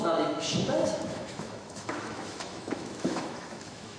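Indistinct voices murmuring in a lecture hall, with a few sharp knocks in the second half.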